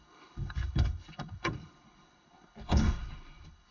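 Handling knocks and rustling around the storage compartments behind the seats of a 1971 Corvette, then one sharp, loud knock about three seconds in as a compartment lid is shut.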